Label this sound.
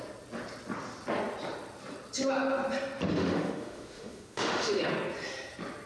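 footsteps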